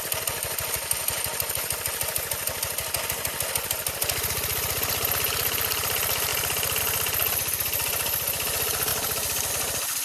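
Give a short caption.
Engine of an old 1970s chopper motorcycle running steadily, with fast, even firing pulses.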